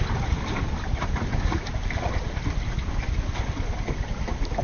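Steady wind buffeting the microphone, over water washing along the hull of a small sailing dinghy running downwind.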